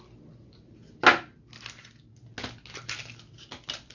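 A LOL Surprise plastic ball cracking open with one sharp snap about a second in, followed by the crinkling of the clear plastic wrapper around the accessory inside as it is handled and pulled open.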